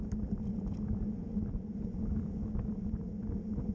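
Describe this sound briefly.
Wind rushing over the microphone of a camera riding at race speed on a road bicycle, mixed with tyre and road noise and a steady low hum.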